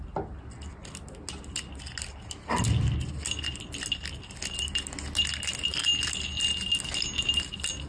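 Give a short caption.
Metal split rings and small collar fittings clinking and jangling as they are worked by hand onto a dog collar's AirTag holder, in many small scattered clicks with a faint ringing.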